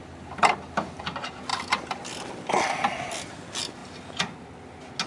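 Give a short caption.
Hand tools at work on an old car: a long run of sharp mechanical clicks and clatter.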